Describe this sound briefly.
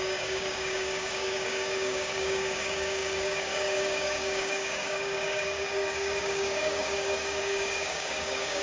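CTO760 clamp-on pipe bevelling machine cutting a bevel on a steel pipe end.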